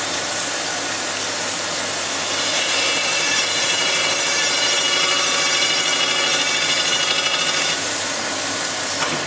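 Crankshaft grinder's wheel grinding a main journal of a 305 Chevrolet crankshaft under coolant: a steady hiss, with a high ringing whine from about three seconds in that dies away around eight seconds as the journal comes to size. A short click near the end.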